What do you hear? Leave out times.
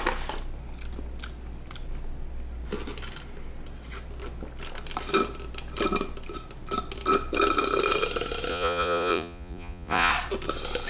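Close-miked eating sounds: chewing with scattered clicks and clinks of cutlery and dishes.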